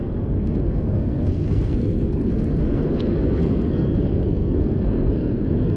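Steady low rumble of wind buffeting the microphone at the water's edge, with faint splashes and drips as a cast net is hauled up out of the river.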